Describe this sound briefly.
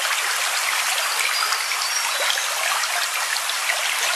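Running water: a steady, even rush with a fine patter in it.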